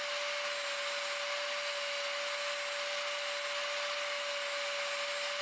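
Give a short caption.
Dremel rotary tool running at a steady speed, its small grinding wheel grinding the profile into a steel scratch-stock cutter blade: a constant motor whine over the hiss of grinding.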